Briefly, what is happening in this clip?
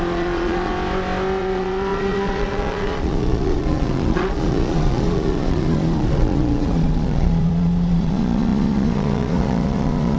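Touring race car's engine heard from inside the cockpit at racing speed, its pitch repeatedly climbing under acceleration and dropping sharply at gear changes, and falling away more slowly as it slows for corners.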